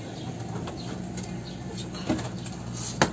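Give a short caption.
Boat engine running with a steady hum.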